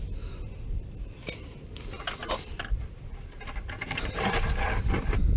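Scattered metal clinks of a wrench on a tractor's hydraulic drain plug, then a longer stretch of scraping about three and a half seconds in as a plastic bucket is slid into place beneath the plug.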